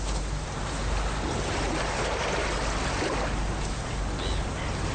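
Seaside ambience: soft waves washing in, heard as a steady hiss that swells and eases.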